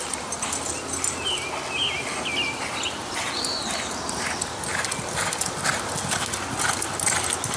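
Hoofbeats of a reining horse loping on a soft dirt arena, the thuds growing louder and more distinct in the second half as the horse speeds up.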